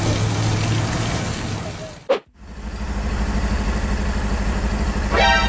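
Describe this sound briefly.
A sport motorcycle's engine idling steadily.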